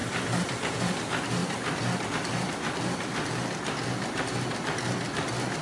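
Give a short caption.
MBO T52 buckle folding machine with four buckle plates and a knife fold unit, running and folding paper: a steady, rapid clatter of clicks over a constant hiss.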